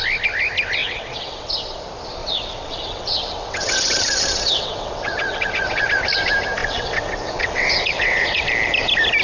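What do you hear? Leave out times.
Songbirds chirping in rapid, overlapping runs of short high calls, starting after a brief silence.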